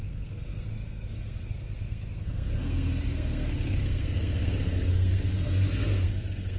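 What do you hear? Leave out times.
Motorcycle engine running on the move with wind rushing past.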